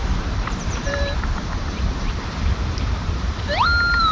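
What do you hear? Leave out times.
Metal detector sounding target tones.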